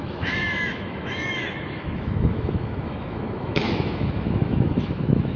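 A crow cawing twice, two short calls about a second apart, over a low rumble, with a sharp click about three and a half seconds in.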